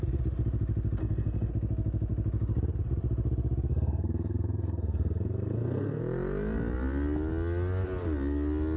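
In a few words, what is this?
motorcycle engine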